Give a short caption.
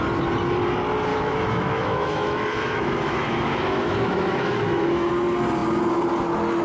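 A pack of Late Model Stock race cars' V8 engines running hard around a short oval. Several engine notes overlap and rise and fall in pitch again and again as the cars accelerate down the straights and lift for the turns.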